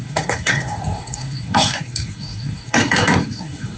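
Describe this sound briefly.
Kitchenware clattering as a metal pot, a plastic strainer and a glass mug are handled and set down on a tiled counter: several separate clinks and knocks.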